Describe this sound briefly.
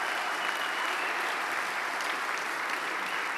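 A large audience applauding and cheering.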